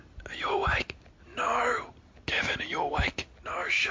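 A person whispering in short phrases, with brief silences between them.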